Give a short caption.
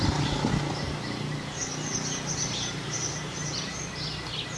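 Small birds chirping in quick repeated bursts over a low steady hum.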